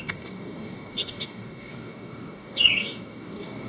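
Birds chirping faintly: a short call at the start, a quick run of three chirps about a second in, and a louder call near the end.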